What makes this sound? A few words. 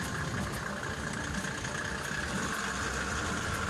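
engine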